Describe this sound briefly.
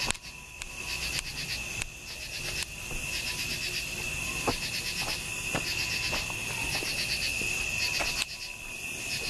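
Night chorus of crickets and other insects.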